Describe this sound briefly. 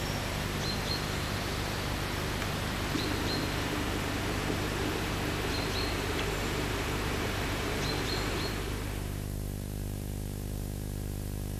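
Steady low hum and hiss of an old video-tape soundtrack, with a few faint, short high chirps.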